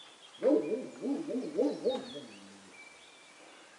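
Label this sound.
hooting call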